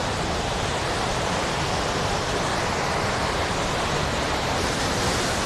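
Waterfall plunging into its pool close by: a loud, steady rush of falling water.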